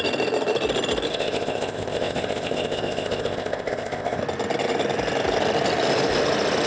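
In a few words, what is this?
electric mixer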